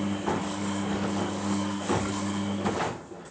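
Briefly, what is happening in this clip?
Samsung WF80F5E0W4W front-loading washer tumbling its drum in the wash.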